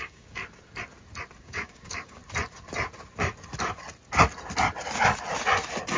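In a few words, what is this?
dog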